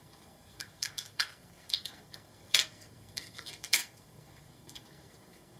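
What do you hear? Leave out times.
King crab leg shell being cracked and pulled apart by hand: a dozen or so sharp, irregular snaps and crackles, with wet sounds of eating.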